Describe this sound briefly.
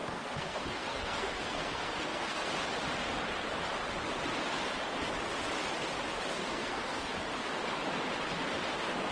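Steady rush of whitewater through a river rapid, close to the water.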